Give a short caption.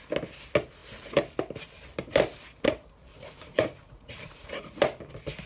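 Hand mixing and kneading soft dumpling dough in a plastic bowl.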